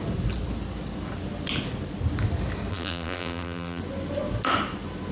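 A person sipping and swallowing carbonated soft drink from an aluminium can: soft mouth clicks and gulps now and then, with one louder click about four and a half seconds in.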